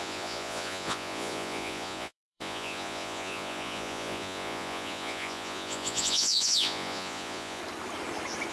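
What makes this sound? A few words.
bunting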